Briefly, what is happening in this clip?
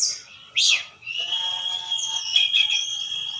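Caged flycatchers, a brown-chested jungle flycatcher and a hill blue flycatcher, singing against each other. Two long, high whistled phrases.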